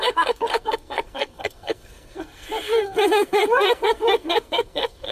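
A person laughing hard: two long runs of quick, high-pitched ha-ha bursts, with a breath drawn between them about halfway through.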